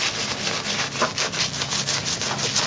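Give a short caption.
Wet shaving brush swirled rapidly over the face: bristles rubbing and scrubbing through the soap lather in many quick strokes. The lather still needs more water.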